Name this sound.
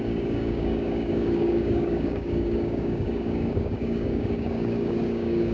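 outboard motor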